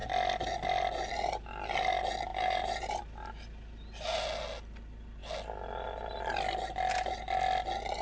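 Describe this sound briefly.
Impala ram calling.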